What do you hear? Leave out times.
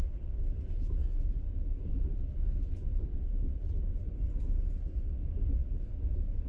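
Steady low rumble of a moving vehicle, with a few faint ticks.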